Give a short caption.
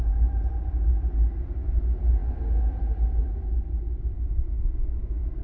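Deep, steady rumble with faint wavering higher tones that swell and fade.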